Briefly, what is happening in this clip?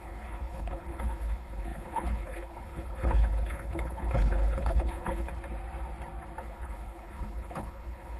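Wind buffeting the microphone and water rushing past the hulls of a Nacra F18 catamaran sailing at speed. It is a steady noisy rumble, with a few louder thumps of gusts or hull slaps.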